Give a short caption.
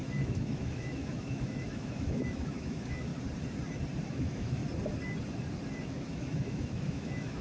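Steady in-cab road noise of a vehicle driving on a wet highway: engine and tyre hum.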